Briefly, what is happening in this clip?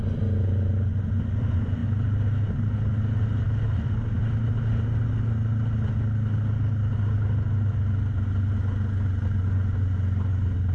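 Motorcycle engine running steadily while riding, recorded close from the bike itself with road noise.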